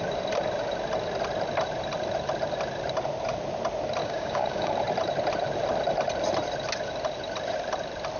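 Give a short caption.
Car engine running steadily at low speed, heard from inside the cabin, with light ticks scattered through it.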